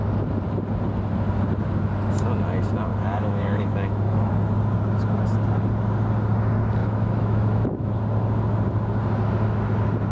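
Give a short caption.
The 1968 Buick GS 400's original 400 V8 engine, heard from inside the moving car.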